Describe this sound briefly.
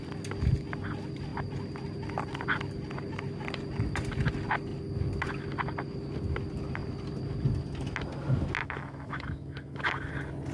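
Steady engine hum of an aquatic weed-harvester boat running.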